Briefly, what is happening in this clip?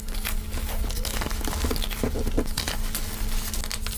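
Hands squeezing and crushing blocks of dyed gym chalk: dry crunching and crumbling with many small sharp cracks as the chalk breaks into powder.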